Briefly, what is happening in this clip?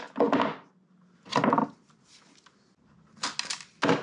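Hand tools and small parts clicking and knocking on a plywood workbench at uneven intervals. A wire stripper and crimper snap shut on wire ends, and tools are picked up and set down. Some clicks are sharp and loud, with quiet gaps between.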